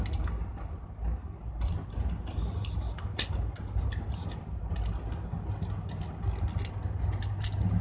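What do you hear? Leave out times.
Handling clicks and rustles as a 35 mm film cassette is fitted into the open back of a Canon EOS-1 film camera and its leader is drawn across the film gate.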